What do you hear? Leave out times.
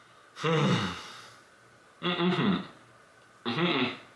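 A man's muffled, wordless voice, three short hums or grunts through a mouth packed with jellybeans.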